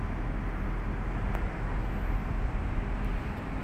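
Steady low rumble and hiss of outdoor background noise, with a faint click about one and a half seconds in.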